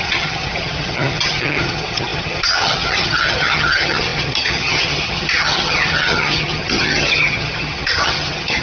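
Stirring paneer cubes into thick masala gravy in a metal kadhai, the utensil scraping and clicking irregularly against the pan while the masala sizzles.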